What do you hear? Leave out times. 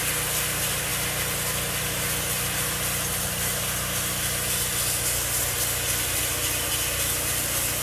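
Engine of a portable sawmill running steadily.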